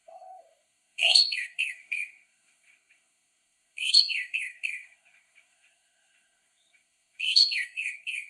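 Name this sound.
thrush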